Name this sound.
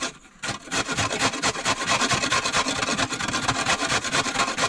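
box grater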